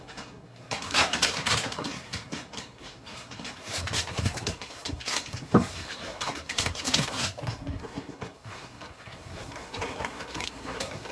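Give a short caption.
Handling noise as a handheld camera is picked up and carried.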